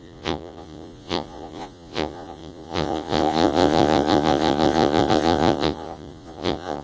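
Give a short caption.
Baby Lock Ellure Plus embroidery machine stitching out a design.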